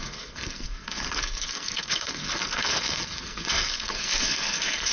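Armful of dry cloth laundry rustling against the microphone in irregular swishes, with footsteps on dirt.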